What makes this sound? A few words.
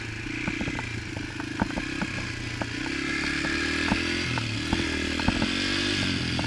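dirt bike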